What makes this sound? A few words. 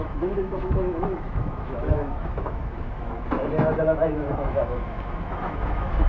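wind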